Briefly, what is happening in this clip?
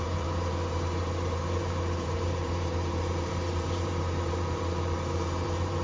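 Metal lathe running at a steady speed with a constant low hum, while sandpaper is held against a tungsten button spinning in the chuck to sand and finish it.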